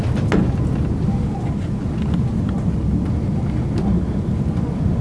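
Train running at speed, heard from inside the carriage: a steady low rumble of wheels on rails, with one sharp click less than half a second in and a few faint ticks.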